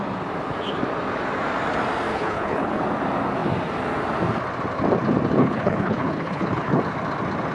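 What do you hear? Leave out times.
Highway traffic going by.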